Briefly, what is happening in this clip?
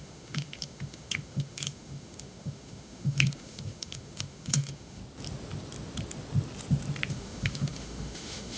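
Silicone spatula pressing and smearing softened butter against the side of a glass mixing bowl: irregular soft thumps with light clicks.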